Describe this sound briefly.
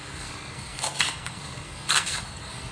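Ceramic knife slicing a green bell pepper on a wooden cutting board: several short, crisp cuts and taps against the board at irregular intervals, over a steady low hum.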